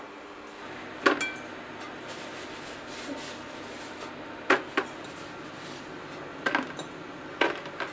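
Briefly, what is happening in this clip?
Cherry tomatoes being washed at a kitchen sink. A rattling clatter of tomatoes and dishes comes first.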